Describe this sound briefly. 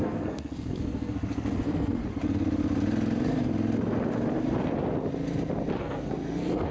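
Big KTM motorcycle's engine running under way.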